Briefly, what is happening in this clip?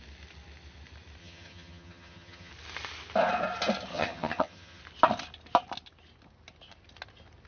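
Whole bitter gourds fried in oil in an iron kadai: a faint sizzle.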